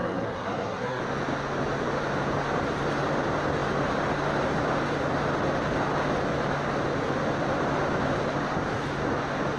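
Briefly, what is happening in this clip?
Seawind model seaplane in flight, heard from a camera on the aircraft: a steady motor-and-propeller hum with wind rushing over the microphone.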